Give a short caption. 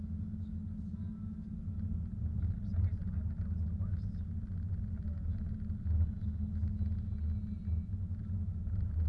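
Steady low rumble of a car driving on a snow-covered road, heard from inside the cabin: tyre and engine noise.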